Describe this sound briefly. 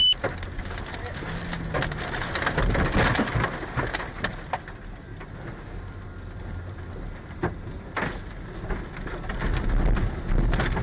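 Tornado-force wind and rain battering a car, heard from inside the cabin: a loud, rushing roar with many sharp knocks of debris striking the car.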